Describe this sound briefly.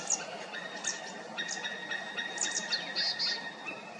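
Incubating male white-tailed eagle giving a series of short, sharp, high-pitched calls at irregular intervals from its nest.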